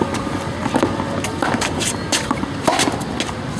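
Tennis ball being struck by a racket and bouncing on a hard court in a rally: sharp pops every second or so, the loudest about two and a half seconds in.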